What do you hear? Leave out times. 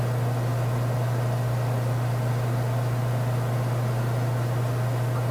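Steady low hum with a faint hiss over it: room tone.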